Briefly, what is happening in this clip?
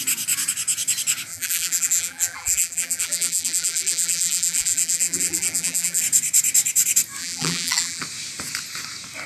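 Paper blending stump rubbing charcoal and graphite into drawing paper in quick back-and-forth strokes.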